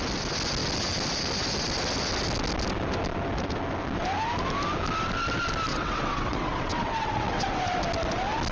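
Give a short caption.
A fire truck on an emergency response: a loud, steady rushing of wind and road noise, with a steady high whine for most of the first two-thirds.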